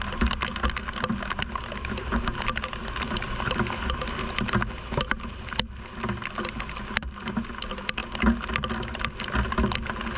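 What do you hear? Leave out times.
Steady heavy rain, a continuous hiss with a low rumble underneath.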